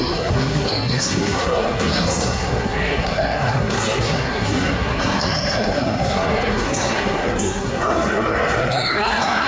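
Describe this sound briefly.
Basketball game in a gym: the ball bouncing on the hardwood floor and sneakers squeaking as players run, over steady indistinct chatter of spectators' voices echoing in the hall.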